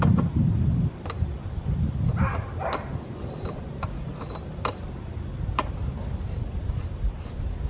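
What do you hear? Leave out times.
Scattered light metallic clicks and knocks as a gloved hand works the pipe fitting on a brass sight-feed steam lubricator, over a low rumble.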